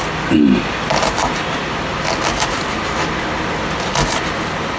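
A kitchen knife dicing red onion on a wooden cutting board: scattered sharp taps of the blade on the board, some in quick little clusters, with one heavier knock about four seconds in. A short voiced sound comes about half a second in.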